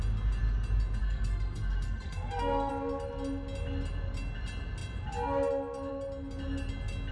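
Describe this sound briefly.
Locomotive air horns sounding in a series of separate clips, each blast a steady multi-note chord.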